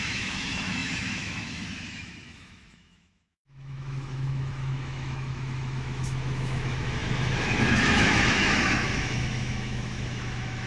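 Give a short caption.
Siemens ES64U4-C (Taurus) electric locomotive with a ČD railjet passing through.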